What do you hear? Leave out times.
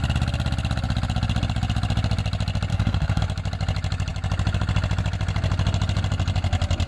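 Powertrac 425 N tractor's diesel engine running hard under heavy load, pulling a loaded trailer of soil through loose dirt.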